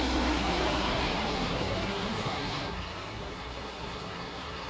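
Street traffic: a motor vehicle goes by close with a low rumble, its engine note slowly falling. About three seconds in the sound drops to a quieter, steady city-street noise.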